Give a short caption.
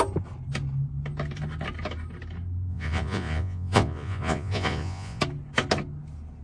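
Irregular metallic clinks, taps and knocks of parts and tools being handled against an engine, over a low steady hum.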